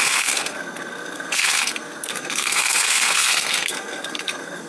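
Crinkling of a clear plastic retail package of zipper-seal bags being handled and turned over, in irregular bursts: a short one at the start, another about one and a half seconds in, and a longer stretch from about two and a half to four seconds in.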